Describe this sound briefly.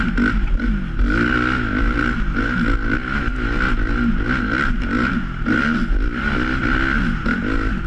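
Dirt bike engine running steadily while riding a snowy forest track, with clatter and buffeting from the ride.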